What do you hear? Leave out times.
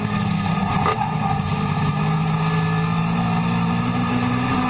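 Mini Miglia race car's BMC A-series four-cylinder engine at racing revs, heard loud from inside the cockpit. The revs climb and drop again and again as the car is driven hard around the circuit.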